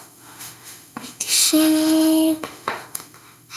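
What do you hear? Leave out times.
Pencil scratching on paper in short, light strokes as an eye is drawn.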